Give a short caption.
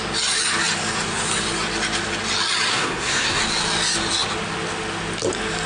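Cardstock being handled, sliding and rubbing against the card front and the craft mat.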